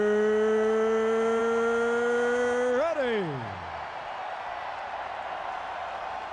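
A ring announcer's voice holding one long drawn-out note that rises slightly, then slides down and breaks off about two and a half seconds in. After that comes a steady roar from a large arena crowd.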